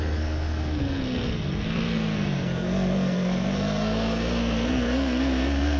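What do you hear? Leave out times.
Engine of a small open-wheel race car, heard on board, revving up and falling back again and again as the car accelerates between cones and lifts off for the turns.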